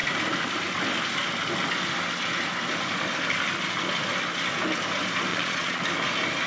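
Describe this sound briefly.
Motorised knapsack sprayer running steadily, its pump forcing anti-termite chemical through the hose and out of a rod lance pushed into the soil, with a steady hiss of liquid.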